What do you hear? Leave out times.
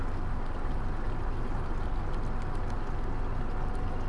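A few light clicks from a small screwdriver and plastic quadcopter parts being handled, over a steady low hum and hiss.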